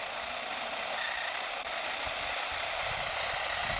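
Cessna Grand Caravan's single turboprop engine approaching on final, a steady rushing whine growing gradually louder. Low rumbles of wind on the microphone come in during the second half.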